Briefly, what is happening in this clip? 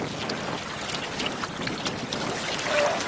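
Wind noise on the microphone and water splashing and slapping along the hull of an outrigger sailing canoe under way, with frequent short, sharp splashes.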